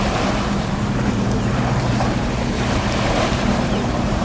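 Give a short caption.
Steady low drone of a ship's engine, with wind on the microphone and a wash of water noise.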